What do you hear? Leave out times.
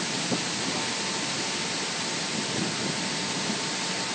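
Steady noise of a boat under way: the engine's drone mixed with the rush of water from its wake and wind, with a faint steady whine for much of it.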